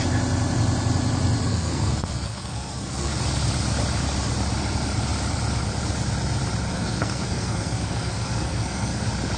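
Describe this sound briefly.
Tractor engine running steadily at idle while a raised tipping trailer pours a load of wheat, the grain making a steady hiss as it slides onto the heap.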